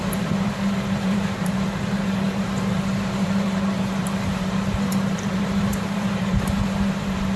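Steady low mechanical hum of a running appliance such as a fan, with a few faint light clicks from metal knitting needles being worked.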